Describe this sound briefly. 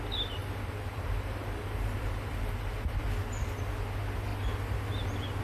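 Outdoor ambience.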